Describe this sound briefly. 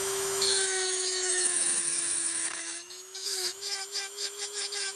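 Dremel rotary tool with a carbide bit running at high speed and grinding out the metal of an exhaust flange opening, a steady high whine that wavers slightly.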